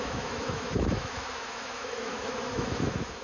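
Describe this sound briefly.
Honeybees buzzing in a steady hum around open hive boxes crowded with bees from a very populous colony.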